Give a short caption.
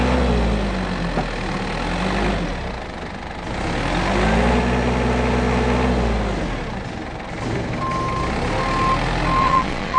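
Forklift engine revving up and down several times while it works a bale clamp.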